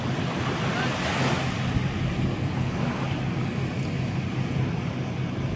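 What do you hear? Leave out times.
A steady low engine hum under wind and sea noise, with water washing at the shore.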